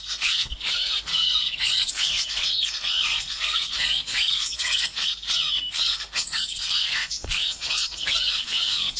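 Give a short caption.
Bird-call lure recording (suara pikat) played loudly through a speaker: a dense, unbroken stream of rapid high-pitched chirping and twittering, meant to draw small birds onto the lime-coated trap twigs.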